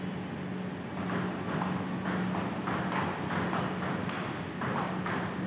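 Table tennis rally: the celluloid-type ball clicks off the bats and the STAG table about three times a second, starting about half a second in. A steady low hum runs underneath.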